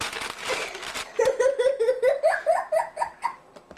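A young girl giggling: a breathy burst of laughter, then a run of quick, high 'ha' notes that climb in pitch.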